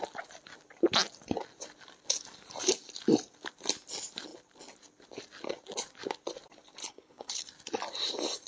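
Close-up chewing and biting as a chicken leg piece in masala gravy is eaten off the bone: many short, irregular mouth clicks and crunches, busiest near the end.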